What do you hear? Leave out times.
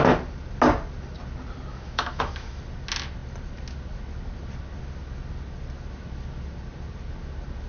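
Small metal parts and tools being handled and set down on the CNC machine's wooden wasteboard.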